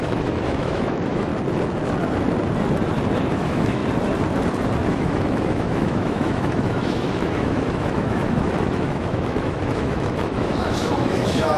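Steady rumbling wind noise on the microphone, with indistinct voices in the background.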